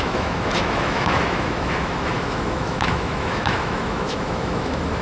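A basketball bouncing a few times on an asphalt court: three sharp thuds, about a second in, then twice more a little over halfway through, over a low background hush.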